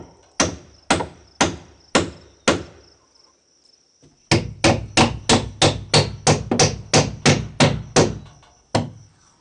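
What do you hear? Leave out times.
Hammer nailing a wooden stud into a gable-end frame.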